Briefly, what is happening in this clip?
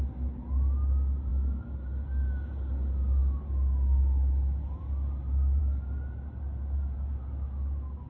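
Emergency vehicle siren in a slow wail.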